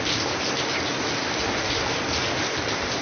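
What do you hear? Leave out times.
Steady rain falling, with many individual drops ticking over a constant hiss.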